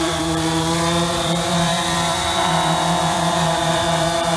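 Bayangtoys X21 quadcopter hovering low, its brushless motors and propellers giving a steady whine whose pitch dips and rises slightly.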